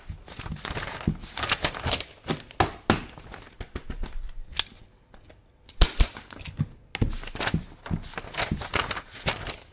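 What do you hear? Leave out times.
Stapler being worked on paper over and over: sharp clicks and snaps in quick clusters, with paper rustling and crinkling between them and short pauses now and then.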